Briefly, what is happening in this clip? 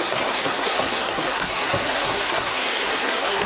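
Water running and splashing steadily.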